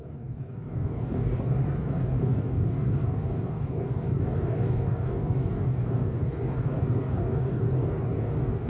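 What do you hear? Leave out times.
Steady in-cabin hum of a car's engine and tyres at highway speed, mostly low-pitched.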